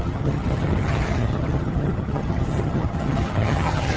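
Steady wind noise buffeting the microphone of a phone carried on a moving motorcycle, a continuous rushing rumble.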